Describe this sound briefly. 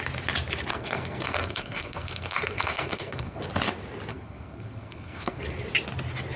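Foil booster-pack wrapper torn open and crinkled by hand.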